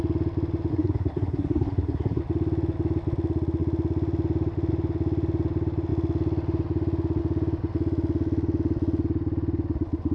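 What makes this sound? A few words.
ATV engine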